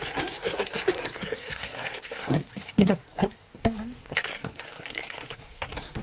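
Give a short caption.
Hands washing something in water in a metal cooking pot: uneven splashing and trickling with small knocks.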